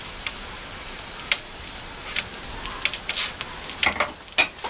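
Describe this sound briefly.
Hot smoker pot on a gas stove sizzling and hissing.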